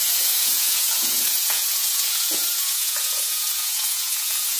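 Chopped onion, capsicum, tomato and sweet corn sizzling in hot oil in an iron kadhai, a steady frying hiss, with a few light taps of a steel spatula.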